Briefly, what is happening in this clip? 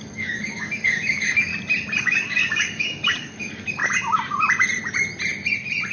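Birds calling and chattering in garden trees: rapid runs of repeated calls that fall in pitch, in two long bouts.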